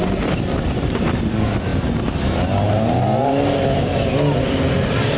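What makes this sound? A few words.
motorcycle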